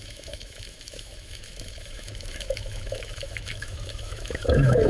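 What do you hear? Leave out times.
Water sounds as heard underwater: a low steady wash.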